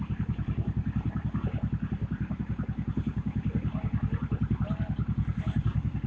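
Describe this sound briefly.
An engine running steadily close by, with a fast, even low beat.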